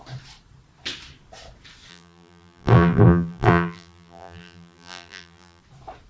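A plate set down on a wooden table, knocking three times in quick succession about three seconds in, with faint clicks and rustles of handling around it.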